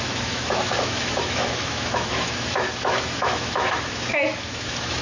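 Chopped vegetables sizzling in a hot skillet as a wooden spoon pushes them off a wooden cutting board into the pan. A run of sharp wooden knocks and scrapes from the spoon against the board falls between about one and four and a half seconds in.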